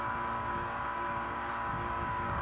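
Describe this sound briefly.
Pro Boat Alpha Jet RC jet boat's electric motor and jet drive running at a steady high whine, heard from on board.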